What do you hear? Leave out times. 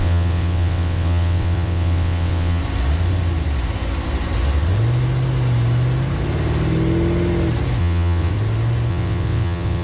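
Chevy SS's 6.2-litre V8 running on a chassis dyno.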